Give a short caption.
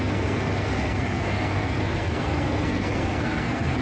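Steady low hum over an even rushing noise, the sound of a large indoor hall's ventilation running.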